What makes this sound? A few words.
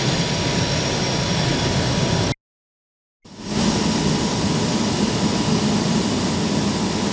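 helicopter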